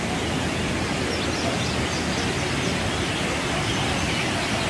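Steady rushing of a waterfall cascading over rocks. A bird chirps faintly in a quick short series about one and a half seconds in.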